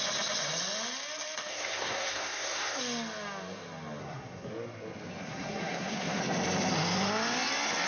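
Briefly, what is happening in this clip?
Small four-cylinder import car engines revving hard during drag-strip burnouts. The pitch climbs and drops again and again as the drivers work the throttle, over the hiss of spinning tyres.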